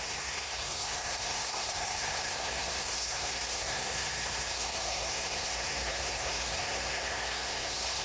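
Small spoonfuls of idli batter deep-frying in hot oil: a steady, dense sizzle and crackle of bubbling oil.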